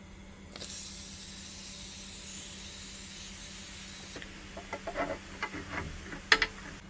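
Aerosol can of shaving foam spraying, a steady hiss for about three and a half seconds, followed by a few short faint ticks.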